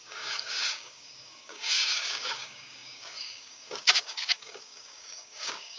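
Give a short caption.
Hands handling a cardboard toy box with a clear plastic window: rubbing and scraping against the cardboard.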